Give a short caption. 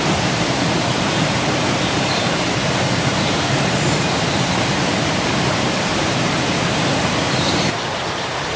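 Steady rushing outdoor ambience, a wind-like or water-like hiss.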